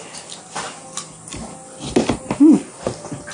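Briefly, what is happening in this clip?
Eating sounds: crisp wax apples (tambis) being bitten and chewed, with light clicks of a spoon and fork on dishes.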